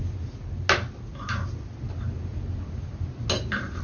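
A few faint clicks of wooden knitting needles tapping together as purl stitches are worked, the sharpest about a second in, over a low steady hum.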